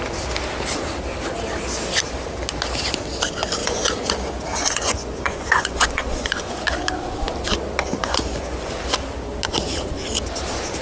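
Irregular crisp clicks and taps from a small black makeup tool being handled close to the microphone.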